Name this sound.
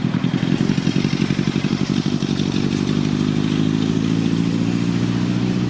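engine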